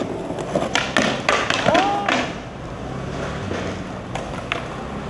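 Skateboard hitting the pavement: a quick cluster of sharp clacks and knocks of the board and wheels over about a second and a half, then a steady low rumble.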